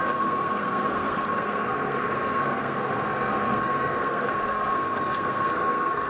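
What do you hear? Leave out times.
Metal lathe running steadily under power during internal thread-cutting passes, its gear train giving a constant high whine.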